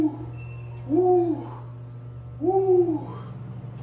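A man's voiced 'hoo' exhales through pursed lips, three in a row about a second and a half apart, each rising and then falling in pitch. He is breathing through the cold of a cold plunge tub.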